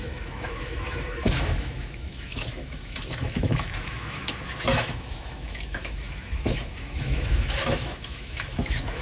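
Wet kitchen handling sounds while preparing squid: scattered small clicks and soft knocks with a little water.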